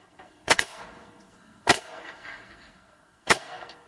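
Senco 7/16-inch crown pneumatic stapler firing into western red cedar shingles: three sharp shots, the first a quick double, each about a second and a half apart.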